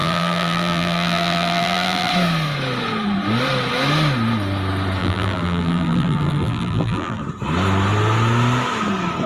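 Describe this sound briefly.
Small Suzuki Jimny 4x4's engine revving hard in long held pulls.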